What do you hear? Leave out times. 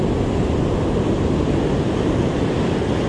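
Ocean surf breaking and washing up a sandy beach: a continuous rushing that swells and eases as the waves come in.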